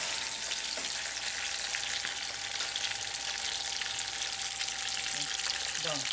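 Pork chops frying in hot oil in a frying pan, a steady loud sizzle with fine crackling throughout.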